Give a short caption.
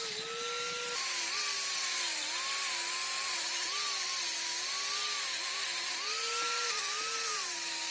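Angle grinder with a wire brush scrubbing rust off the metal of an electric motor's housing and mounting bracket. Its motor whine keeps wavering up and down as it bites into the metal, over a steady high hiss from the wire, with a few short knocks.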